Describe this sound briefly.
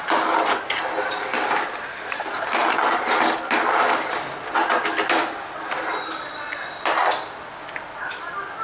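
Kitchen knife cutting through soft steamed dhokla.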